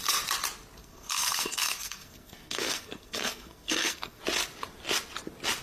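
Crunching, chomping noises in short bursts, about one or two a second, as a puppy's paw is playfully nibbled.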